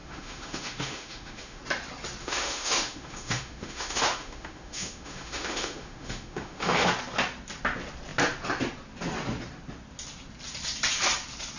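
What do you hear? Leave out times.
A trading card box being opened and its packs torn open by hand.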